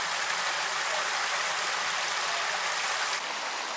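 Hot spring water cascading over rocks into a pool, a steady rushing splash that gets a little softer about three and a half seconds in.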